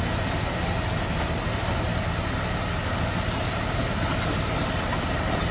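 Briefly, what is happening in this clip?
A Caterpillar excavator's diesel engine running steadily with a low rumble and a constant whine.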